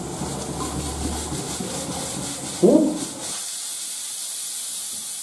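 Pressure cooker on a gas burner venting steam, a steady high hiss that starts about three seconds in, just after a short, louder sound.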